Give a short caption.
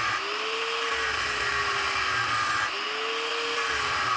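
Angle grinder with a thin cut-off disc cutting into square steel tubing, the motor's pitch dipping each time the disc bites into the metal.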